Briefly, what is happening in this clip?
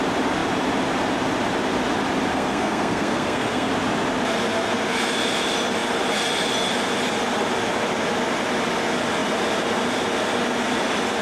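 Loud, steady roar of heavy industrial machinery on an offshore oil platform.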